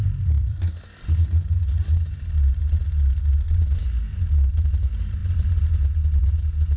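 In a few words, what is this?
kart engine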